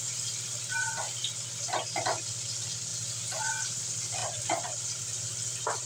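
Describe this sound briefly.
Battered chicken deep-frying in oil in a wok, a steady sizzle.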